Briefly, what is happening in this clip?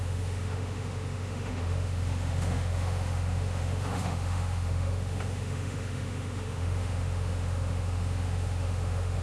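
JCB 3DX backhoe loader's diesel engine running steadily, with a hydraulic whine that cuts in and out as the backhoe levers are worked. A few scattered knocks come from the bucket working through rubble.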